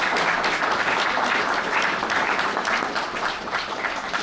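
Audience applauding: many people clapping at once, which cuts off abruptly near the end.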